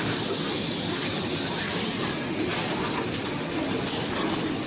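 Steady mechanical din of an automated assembly line running: conveyors, robot arm and other machinery, with no single event standing out.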